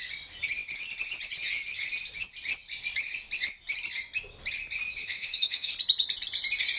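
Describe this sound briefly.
A large flock of rosy-faced lovebirds chattering and chirping nonstop, a dense high-pitched twittering.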